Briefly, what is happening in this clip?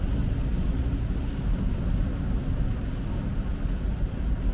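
Steady low rumble inside a car's cabin while driving on a wet highway: tyre and road noise with the engine.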